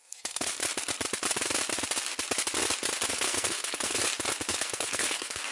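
Small youth-category ground firework going off. About half a second in it breaks into a dense run of rapid crackling snaps that lasts about five seconds, then dies away just before the end.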